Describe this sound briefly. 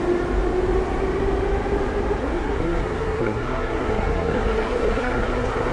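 81-717 metro car under way, heard from inside the car: the traction motors whine with a pitch that rises steadily as the train gathers speed, over the low rumble of the wheels on the rails.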